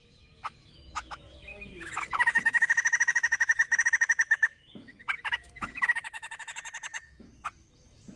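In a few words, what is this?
laughingthrush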